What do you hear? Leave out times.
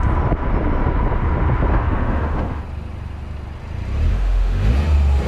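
Toyota GR Yaris's turbocharged three-cylinder engine heard through its stock resonated exhaust with the gasoline particulate filter, close to the exhaust while driving.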